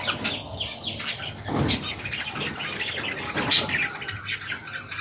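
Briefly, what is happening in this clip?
Caged budgerigars chattering and warbling, with fast runs of repeated chirps.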